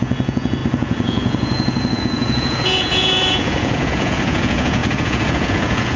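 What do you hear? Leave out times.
Busy street crowd noise: many voices mixed with running vehicle engines, cut by several short high horn toots.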